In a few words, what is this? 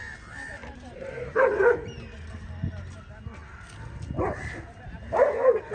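dog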